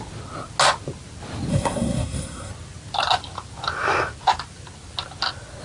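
Plastic LEGO pieces clicking and knocking as a minifigure is handled and fitted onto a brick build: a handful of sharp clicks, the loudest about half a second in, with soft rustling between them.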